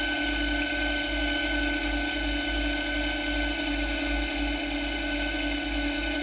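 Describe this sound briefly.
John Deere tractor running under load while plowing snow, with a steady high gear whine over the engine.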